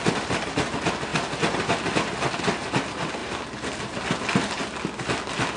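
Zip-top plastic bag being shaken, with shrimp tumbling in dry fish-fry coating inside: a continuous rapid crackling rustle of the plastic and the breading as the shrimp are coated.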